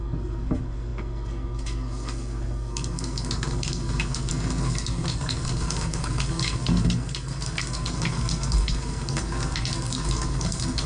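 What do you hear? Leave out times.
Light clicks and knocks of hands and tools on copper pipe.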